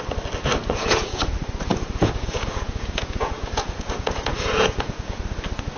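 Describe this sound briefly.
Sheet of paper being handled and rubbed close to the microphone: rustling and scraping with irregular sharp clicks and taps throughout.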